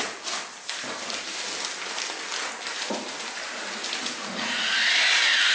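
Paper sack of self-levelling floor compound rustling as it is handled and tipped, then the powder pouring into a plastic tub of water. About four and a half seconds in, a loud hiss sets in as the paddle mixer drill starts in the tub.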